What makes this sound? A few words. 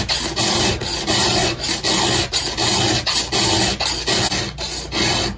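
file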